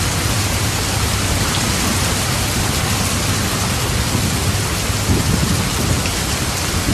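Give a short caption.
Steady rushing noise of muddy floodwater flowing across a stony riverbed.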